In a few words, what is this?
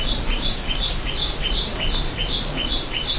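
bird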